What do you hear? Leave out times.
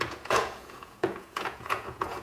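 White power cord being pulled and unwound out of the cord-storage compartment in the underside of a MAXXO VM5000 vacuum sealer's plastic housing.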